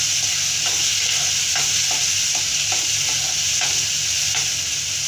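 Chopped onions sizzling steadily in hot ghee and olive oil in a kadhai, being fried. A spoon stirs them, with a short scrape or clink against the pan every second or so.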